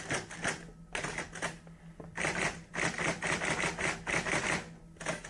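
Fast, sharp clicking in about four runs broken by short pauses, over a faint steady hum.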